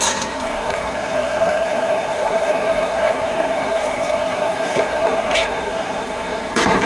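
Pot of water with chicken necks and heads boiling on the stove, a steady hiss over a constant electrical hum, with a few short clatters of kitchenware near the end.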